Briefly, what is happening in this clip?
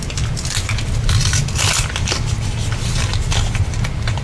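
A trading-card pack's plastic wrapper being torn open and crinkled by hand, with irregular sharp crackles. A steady low hum runs underneath.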